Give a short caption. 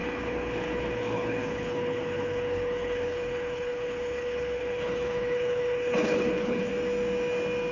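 Electric hydraulic power unit of a two-post car lift running with a steady hum while it raises a car, broken by a few sharp clacks along the way.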